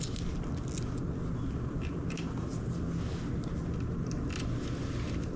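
Scattered light metal clicks and taps as the parts of a bolt-on line tap valve are handled and fitted around a copper refrigerant line, over a steady low hum.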